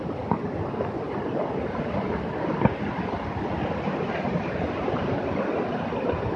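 Steady rushing of a mountain stream, with a few light knocks over it, the sharpest about two and a half seconds in.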